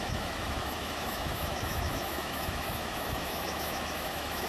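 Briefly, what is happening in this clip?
Tail end of a container freight train rolling away on the track.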